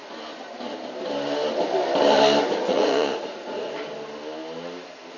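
A vehicle's engine passing by: it grows louder to a peak about two seconds in, then fades away.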